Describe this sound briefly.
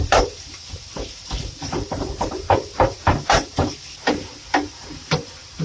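Wooden spatula knocking and scraping against a non-stick frying pan while ground beef is stirred and sautéed with chopped onion and peppers.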